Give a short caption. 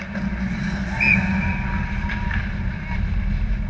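Ice hockey play heard from the goal net.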